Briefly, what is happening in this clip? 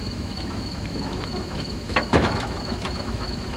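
Insects chirping, a high, evenly pulsing trill, over a steady low rumble.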